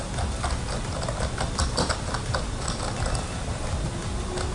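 Computer keyboard being typed on slowly, irregular single key clicks a few per second, over a steady low hum.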